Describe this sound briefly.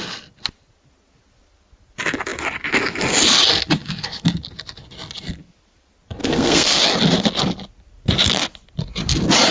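Hobby work on plastic model parts.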